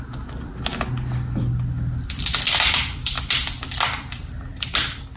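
Cooked king crab leg shell being cracked and broken open: a quick run of sharp cracks and crunches starting a little over two seconds in, loudest at the first few snaps.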